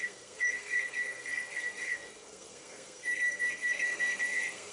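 Microwave oven control panel beeping as its buttons are pressed to set the cooking time: quick runs of short, high beeps in three strings with short gaps, then a few single beeps near the end.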